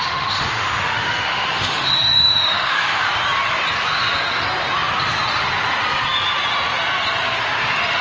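Steady murmur of many voices echoing in a large hall, with a short high squeak about two seconds in.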